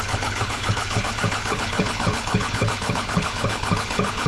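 Audi 1.8 TFSI four-cylinder engine turned over on its starter motor without firing, an even cranking pulse of about four to five beats a second. It is being spun to build oil pressure in the freshly rebuilt engine before its first start.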